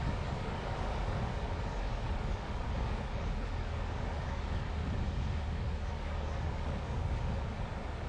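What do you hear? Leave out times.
A car driving along a street: steady road and wind noise over a low rumble, with no marked changes.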